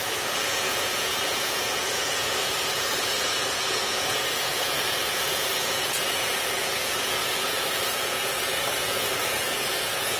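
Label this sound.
deep frying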